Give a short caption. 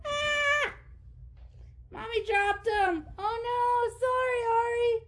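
A young child's high-pitched wordless vocal calls.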